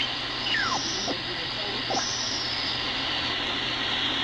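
Shortwave receiver audio from an SDRplay RSP1 software-defined radio tuned across the 31-metre band around 9.75 MHz: a steady static hiss with several whistles that glide down in pitch as the tuning sweeps past station carriers.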